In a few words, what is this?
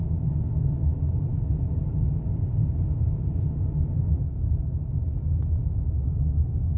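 car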